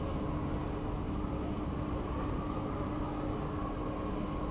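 Steady mechanical drone of a running machine, with a constant low hum that stays at one pitch throughout.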